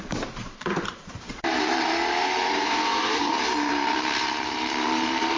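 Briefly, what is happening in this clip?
Cardboard box being handled and cut open, with a few sharp scrapes and crackles.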